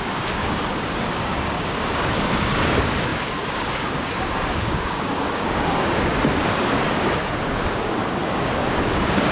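Sea surf washing onto a beach, a steady rushing of waves.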